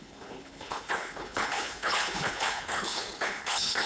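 Table tennis rally: the ball clicks sharply off the bats and the table top, a few hits at first, then a quick, even rhythm of several clicks a second.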